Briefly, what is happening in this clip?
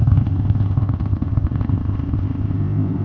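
Harley-Davidson V-twin motorcycle engine pulling away and accelerating through the gears, heard from the rider's seat.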